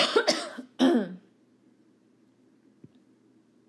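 A person clearing their throat: two loud rough bursts in the first second and a half, the second trailing off lower. A faint click follows about three seconds in.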